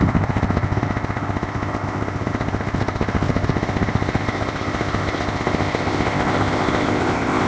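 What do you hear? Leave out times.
Vladimirets T-25A tractor's air-cooled two-cylinder diesel running under load while pulling a two-furrow plough.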